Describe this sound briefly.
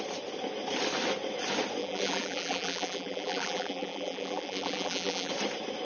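Old motor-driven disc corn sheller running with a steady hum while ears of corn are pressed against its spinning disc. Kernels are stripped off and clatter and rattle in dense stretches that come and go as each cob is fed.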